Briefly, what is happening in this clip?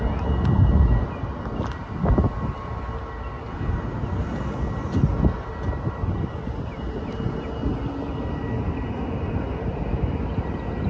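Outdoor ambience: wind buffeting a phone microphone over a low, uneven rumble.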